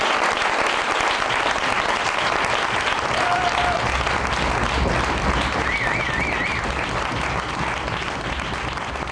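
Audience applauding, the clapping fading out gradually toward the end.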